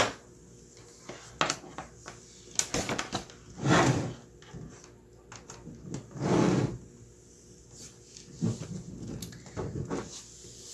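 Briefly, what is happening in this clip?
Handling noises of a laptop and its power cable being moved about on a wooden table: scattered clicks and knocks.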